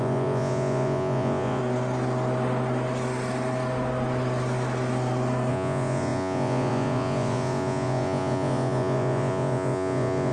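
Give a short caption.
Stihl two-stroke leaf blower running steadily: an even engine drone under the rush of air blowing dry leaves.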